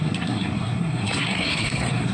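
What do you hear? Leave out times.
Water sloshing and lapping against the hull of a small fishing boat over a steady low rumble, with a few scattered light clicks.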